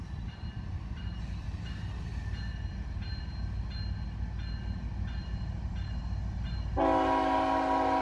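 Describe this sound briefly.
Diesel freight locomotive approaching with its engines rumbling, sounding a multi-note horn in two long blasts.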